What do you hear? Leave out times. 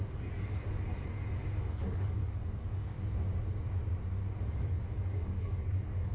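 Diesel railcar of the Hitachinaka Seaside Railway running along the line, heard from the driver's cab: a steady low drone of engine and wheels on the rails.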